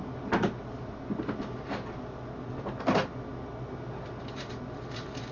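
A few scattered knocks and clicks of someone rummaging below a desk, the loudest about three seconds in, with lighter ticks near the end, over a steady low room hum.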